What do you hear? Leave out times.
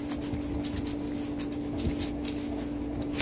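Standard poodle puppies nursing from their standing mother.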